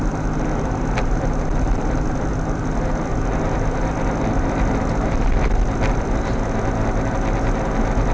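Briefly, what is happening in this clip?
Car engine and road noise inside a moving car's cabin, steady throughout.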